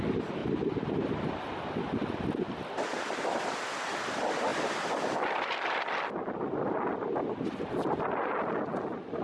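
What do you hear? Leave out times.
Wind on the microphone over the steady wash of ocean surf breaking on the beach.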